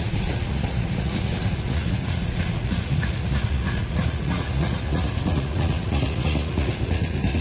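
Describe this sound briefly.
Loaded wagons of a broad-gauge mixed freight train rolling past, their wheels clattering steadily over the rail joints with a continuous rumble.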